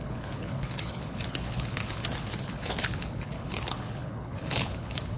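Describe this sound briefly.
Plastic model-kit sprues being handled and lifted off a cutting mat.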